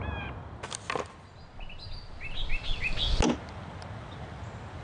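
Short bird-like chirps in a few quick runs, cut into by sharp glitch clicks. The loudest click, about three and a half seconds in, cuts the sound off and leaves a faint low hiss.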